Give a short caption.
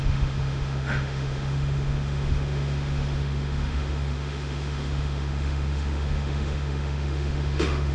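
A steady engine drone, heard with wind on the microphone, and a few short sharp sounds standing out over it.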